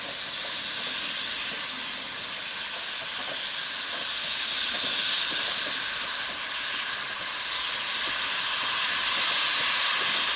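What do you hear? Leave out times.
Steam hissing from Rio Grande K-37 Mikado steam locomotive 497, steady and growing gradually louder over the first two thirds.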